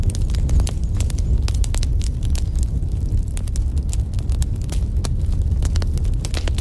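Wood fire burning in a fireplace: irregular crackles and pops over a low, steady rumble of flame, with the sharpest pop near the end.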